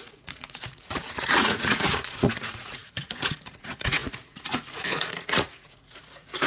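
Plastic shrink wrap from a trading card box being crumpled and torn in irregular bursts of crinkling, with a few soft knocks of the box being handled.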